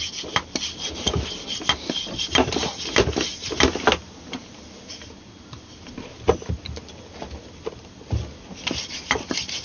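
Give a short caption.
Hand shock pump being worked to pressurise the air spring of a Cannondale Headshok fork: a run of small clicks and rubbing scrapes from the pump strokes.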